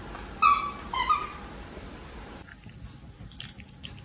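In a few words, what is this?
dog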